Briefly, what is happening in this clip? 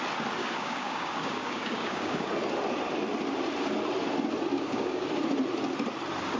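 Miniature railway train running along its track with a steady rumble and clatter of wheels on rails, heard from the riding car.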